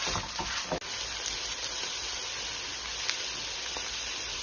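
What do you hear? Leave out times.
Kimchi pancake batter sizzling steadily in hot oil in a nonstick frying pan.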